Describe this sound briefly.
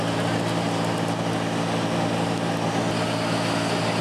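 Steady drone of a light aircraft's engine and propeller heard from inside the cabin in flight: a loud, even low hum with a higher rushing noise above it, unchanging throughout.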